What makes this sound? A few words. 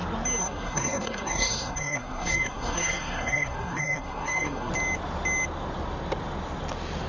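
car engine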